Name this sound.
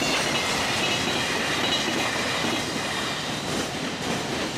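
freight train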